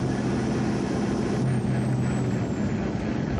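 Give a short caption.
Semi-truck diesel engine droning with road and wind noise, heard inside a moving truck cab at highway speed.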